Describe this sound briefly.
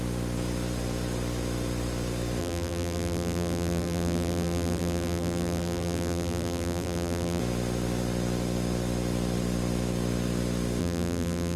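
A steady low hum made of many stacked tones over faint hiss. It does not change at all and no other sound is heard.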